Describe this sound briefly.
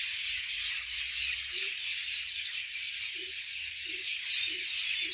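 Many birds chirping and calling loudly at once in an evening chorus.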